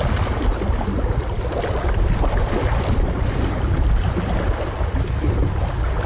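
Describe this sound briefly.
A spate river in flood, rushing and swirling against the legs of an angler wading in it.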